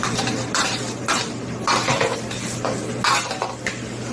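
Metal spatula scraping and knocking against a frying pan as diced squid is stir-fried, a stroke about every half second, over a steady sizzle.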